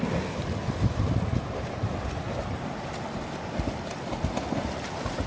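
A swimmer splashing in a rocky river, with scattered splashes over the steady rush of water over shallow rapids. Wind buffets the microphone.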